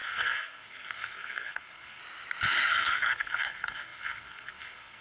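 Rustling and scraping handling noise with several sharp clicks, in two short spells: one at the very start and a busier one from about two and a half to four seconds in.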